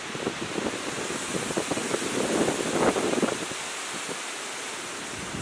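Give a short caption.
Strong wind gusting through tall conifers, a rushing noise with wind buffeting the microphone.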